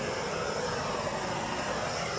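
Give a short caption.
Hand-held gas burner torch, fed by hose from a gas cylinder, burning steadily as a loud rushing noise.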